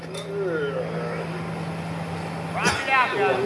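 Steady low hum from the stage sound system that cuts off with a click about two and a half seconds in, with voices talking quietly.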